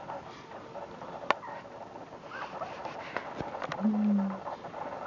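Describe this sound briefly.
Two-week-old whippet puppies squeaking faintly and shuffling as they crawl and nurse.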